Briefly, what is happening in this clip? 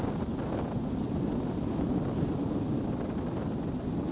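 Wind rushing over the microphone of a camera mounted on a hang glider in flight.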